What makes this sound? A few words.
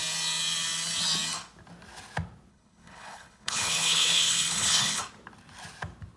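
cigarette rolling machine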